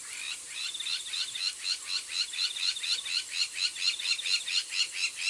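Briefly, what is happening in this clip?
Night chorus of insects and frogs.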